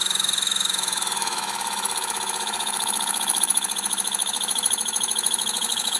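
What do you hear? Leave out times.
Small bench lathe's electric motor running steadily, spinning a watch bezel in the chuck.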